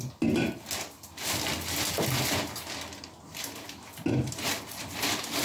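Plastic carrier bag rustling and crinkling as groceries are pulled out of it, with a couple of knocks from items being handled and set down, about half a second and four seconds in.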